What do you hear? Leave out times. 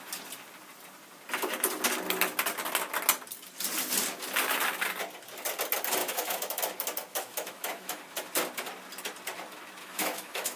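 Plastic mechanism of a K'Nex-built fruit machine clicking and rattling as it works, in several bursts of rapid clatter with quieter ticking between them.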